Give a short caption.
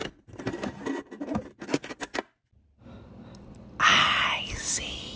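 Faucet mounting hardware and braided supply hoses being worked loose and pulled out through the sink hole: metal clicks, rattles and scraping, broken by two short silent gaps.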